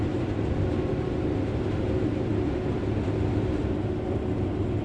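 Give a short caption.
Combine harvester running steadily while shelling corn, heard from inside the cab: a constant deep mechanical hum of the engine and threshing machinery with the engine at full load.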